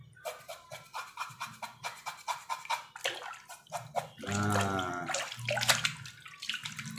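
Water splashing in a bucket as a cow's nose is scrubbed by hand, in quick repeated strokes about five a second. Near the end it is plunged and swished in the water.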